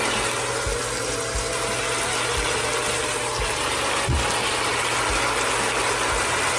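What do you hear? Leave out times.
Steady rushing hiss of pots of beef and lentils boiling hard on the stove.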